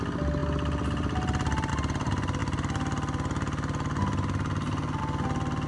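A small engine running steadily at a fast, even beat.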